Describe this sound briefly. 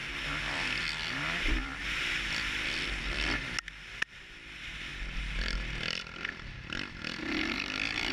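Honda 450 motocross bike's single-cylinder four-stroke engine revving up and falling back again and again while the bike is ridden around the track, with wind rushing over the helmet camera.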